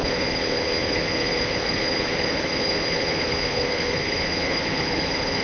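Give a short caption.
Cessna 172's piston engine and propeller droning steadily in flight, heard inside the cabin.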